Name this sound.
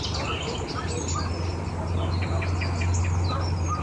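birds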